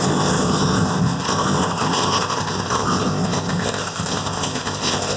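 NASCAR Winston Cup-style V8 race engine of a Pontiac Grand Prix stock car idling just after a cold start, a steady fast, choppy clatter of exhaust pulses.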